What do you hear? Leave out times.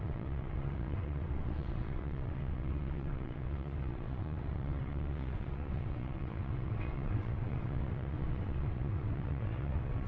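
Steady low rumble inside a moving cable car gondola, with a few faint clicks and creaks.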